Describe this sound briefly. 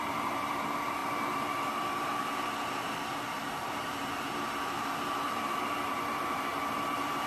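Hand-held hair dryer running steadily, a continuous rush of blown air with a steady whine over it.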